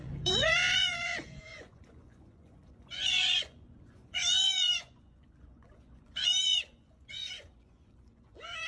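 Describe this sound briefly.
Sea otter crying.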